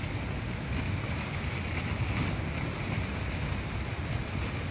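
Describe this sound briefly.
Steady rushing of a muddy flash-flood torrent.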